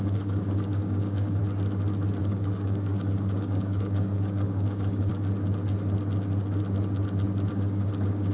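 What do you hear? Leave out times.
Electric potter's wheel running with a steady low hum, with the wet sloshing of water-slicked hands on spinning clay as a pot is thrown.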